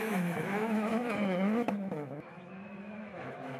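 Rally car engine at high revs, its pitch rising and falling, with a single sharp crack about two seconds in. After that the engine noise drops to a quieter, steadier level.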